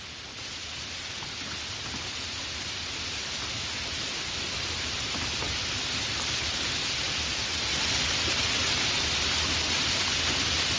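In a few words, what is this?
rain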